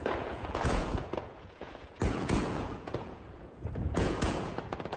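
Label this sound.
firework battery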